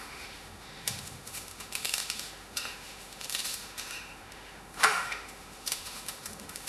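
Marie biscuits being snapped and crumbled by hand, the pieces dropping into small glass jars and bowls: a scatter of light crackles and clicks, with one louder sharp click about four and a half seconds in.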